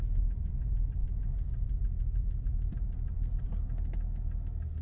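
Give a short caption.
2001 Audi S4's 2.7-liter twin-turbo V6 heard from inside the cabin, first running evenly at low speed.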